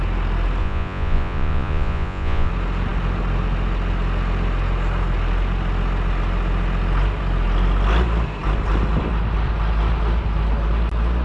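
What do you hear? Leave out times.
Log skidder's diesel engine running steadily with a low, even drone.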